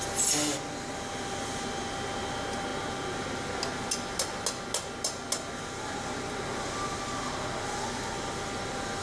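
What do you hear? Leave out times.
Steady hum of a gravity die casting machine and shop.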